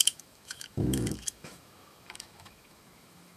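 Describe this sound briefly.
Small sharp clicks and taps of a diecast metal toy car and its packaging being handled, scattered irregularly.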